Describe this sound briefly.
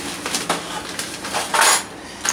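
Metal clinks and knocks as a dial-indicator stand is handled and bumped against the machine's metal parts.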